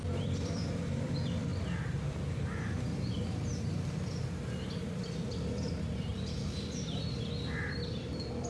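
Birds calling outdoors, many short calls scattered throughout, over a steady low hum.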